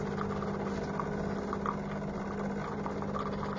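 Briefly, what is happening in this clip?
Jura GIGA XJ9 bean-to-cup coffee machine's pump running steadily as it dispenses hot water into a mug, with a spoon clicking against the mug as the drink is stirred.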